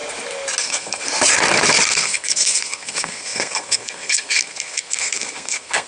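A handheld cigarette lighter being struck again and again: a run of sharp clicks at an uneven pace until it lights. About one and a half seconds in, a brief loud rush of noise comes before the clicks.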